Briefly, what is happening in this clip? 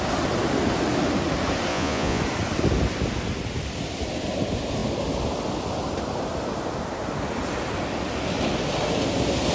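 Ocean surf breaking on a sandy beach.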